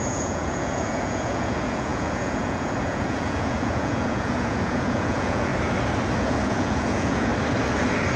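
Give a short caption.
Airbus A380-841's four Rolls-Royce Trent 970 jet engines running at taxi power as the airliner turns onto the runway.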